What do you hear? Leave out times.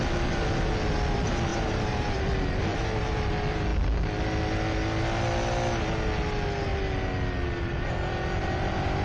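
S5000 race car's 5.0-litre Ford V8 at racing speed, heard on board.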